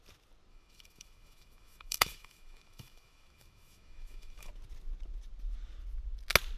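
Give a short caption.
Dry sticks and bark tinder being handled and laid on the forest floor to build a fire: scattered light rustles and knocks.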